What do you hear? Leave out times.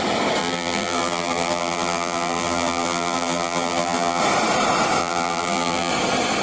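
Handheld gas plumbing torch burning with a loud, steady hiss while heating a copper pipe joint for soldering.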